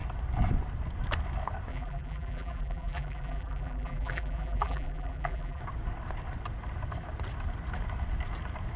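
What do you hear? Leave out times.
Stroller rolling over parking-lot asphalt. The wheels give a steady low rumble, and the frame makes frequent small rattles and clicks.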